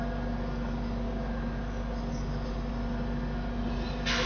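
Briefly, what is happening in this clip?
Steady hum and fan noise from the recording computer, holding a few constant tones.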